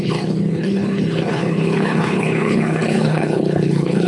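Motorcycle engine of a sidecar tricycle running steadily at low speed, a constant hum.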